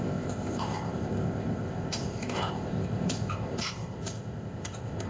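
Metal spoon stirring diced potatoes and tomato in a pressure cooker, scraping and clinking irregularly against the pot's metal sides and base.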